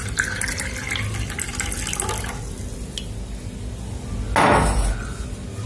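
Water pouring from a glass jug into a small glass for about three seconds. About two seconds later comes a single sharp knock, the loudest sound.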